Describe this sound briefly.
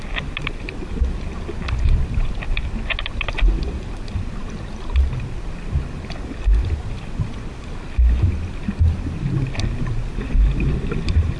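Muffled underwater noise picked up through a GoPro's waterproof housing while snorkelling: uneven low rumbling and knocks from moving water.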